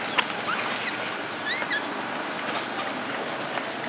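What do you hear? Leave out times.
Steady outdoor background hiss, with a few short high chirping calls and occasional sharp clicks.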